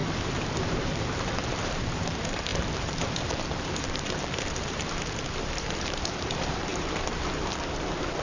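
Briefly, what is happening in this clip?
Steady rain falling on an umbrella and the forest leaves, many separate drops ticking over an even hiss.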